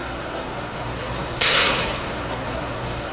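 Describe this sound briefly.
Sharp slaps of hands on skin, body percussion.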